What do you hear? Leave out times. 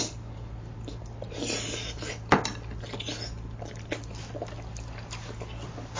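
Close-miked eating of spicy tteokbokki.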